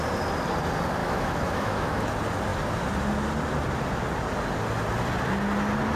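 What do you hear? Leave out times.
Heavy KrAZ truck and a trolleybus driving past in street traffic.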